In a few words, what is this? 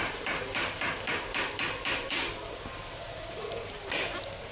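knife chopping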